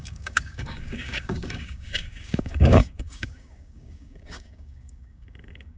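Handling noise in a metal fishing boat: scrapes, clicks and knocks, with one heavy thump about two and a half seconds in, then it settles to a quieter low background.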